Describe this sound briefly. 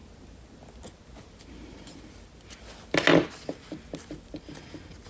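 Seam ripper cutting basting stitches out of bias-tape piping.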